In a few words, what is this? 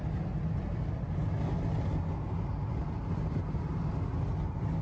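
car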